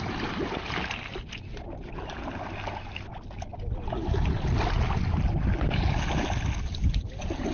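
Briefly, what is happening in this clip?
Kayak paddle dipping and splashing in pond water, with wind rumbling on the microphone.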